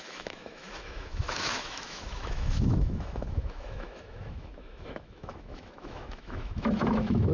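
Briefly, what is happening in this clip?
Sticks and branches of firewood knocking and clattering as they are laid and dropped into a Nova Craft canoe's hull, in irregular thunks with rustling of twigs between them.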